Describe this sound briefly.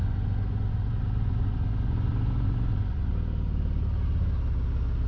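Harley-Davidson Road Glide's V-twin engine running under way on the road.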